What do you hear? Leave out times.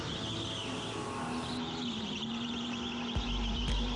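Electric rental go-kart at racing speed, its tyres squealing in repeated bursts through the corners over a steady motor whine.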